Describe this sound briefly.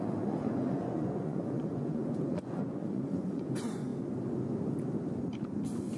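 Steady airliner cabin noise inside an Airbus A380 in flight.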